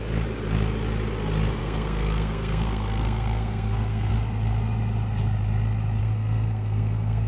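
Mahindra tractor's diesel engine running steadily while pulling a seed drill through the soil.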